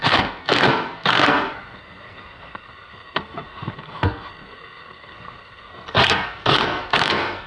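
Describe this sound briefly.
Ratchet wrench tightening the seat rail mounting bolts.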